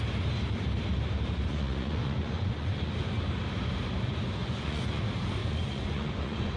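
A freight train of railroad tank cars rolling past close by, a steady low rumble of wheels on rails.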